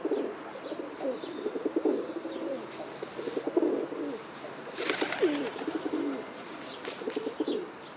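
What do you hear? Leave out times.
Birdsong.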